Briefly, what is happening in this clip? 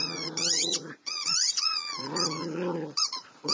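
A dog chewing a rubber squeaky toy, setting off rapid runs of high squeaks in bursts, with several short low growls between them.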